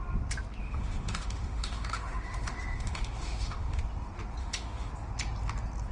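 Eating crispy grilled field rat: scattered, irregular sharp crunches and clicks as the crisp meat and small bones are chewed and picked apart by hand. Faint short bird chirps sound in the background.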